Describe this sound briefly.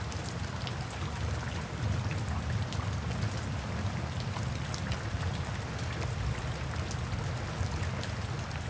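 Steady rain falling, with many distinct drops ticking against surfaces over a constant low rumble.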